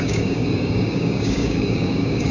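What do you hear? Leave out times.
A steady low rumble throughout, with a few faint clicks and scrapes as a fillet knife cuts through a swordfish.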